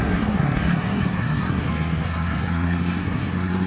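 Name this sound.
engine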